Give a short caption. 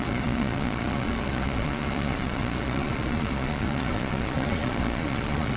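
Ultrasonic water bath running: a steady, even hiss with a faint low hum underneath.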